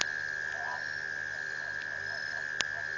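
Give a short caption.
Frogs calling at a waterhole at night.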